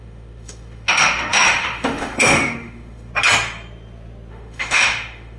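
Cups knocking and clinking against a dishwasher's wire rack and each other as they are set upside down into it, about five short clattering knocks.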